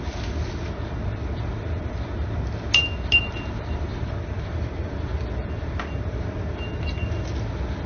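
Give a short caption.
Paintbrush knocking against a small glass jar of rinse water.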